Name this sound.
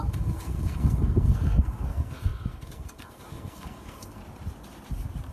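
children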